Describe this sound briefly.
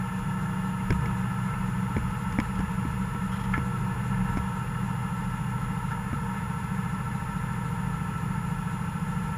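Mercedes-Benz MB trac 1000 tractor's six-cylinder diesel engine running steadily, heard from inside the cab, with scattered clattering knocks.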